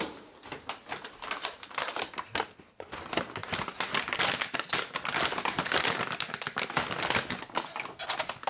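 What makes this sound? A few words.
paper bag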